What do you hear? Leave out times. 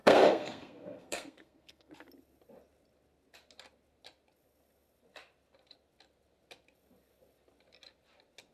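Irregular gunshots on an outdoor firing range: many sharp reports at uneven intervals, some loud with a short echoing tail and others fainter, as if from several guns on the firing line.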